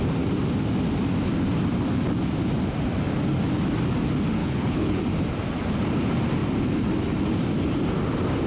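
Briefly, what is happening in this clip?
Loud, steady rush of wind over the microphone of a camera on a moving motorcycle, with no change for the whole stretch.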